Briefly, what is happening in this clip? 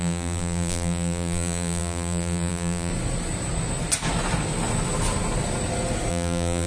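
Bakery machinery running with a steady hum, with scattered clicks and knocks.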